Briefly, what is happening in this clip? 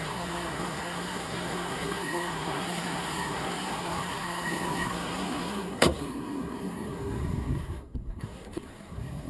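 Cadillac CTS engine idling steadily.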